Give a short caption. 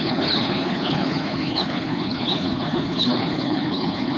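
Steady low rumble of distant road traffic, with small birds chirping: many short, high calls scattered throughout.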